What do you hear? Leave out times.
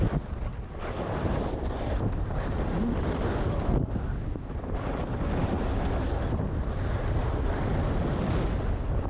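Wind rushing over the microphone of a skier moving fast downhill, mixed with the hiss of skis on the snow.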